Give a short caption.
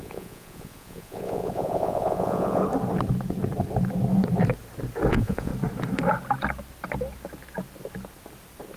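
Speargun fired underwater.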